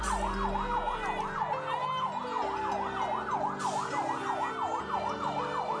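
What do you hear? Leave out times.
A siren in fast yelp mode.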